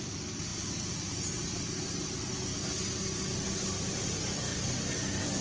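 A running engine: a steady low hum with a faint hiss above it, growing slightly louder toward the end.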